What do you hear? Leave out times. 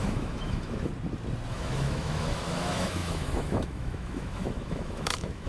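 Ride noise picked up by a camera mounted on a bicycle: a low wind rumble on the microphone mixed with road traffic, with sharp knocks as the camera jolts on its tripod mount.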